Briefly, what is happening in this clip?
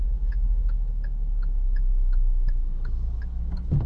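Cabin noise inside a 2020 Hyundai i10 on the move: the 1.0-litre three-cylinder engine's drone over tyre and road rumble.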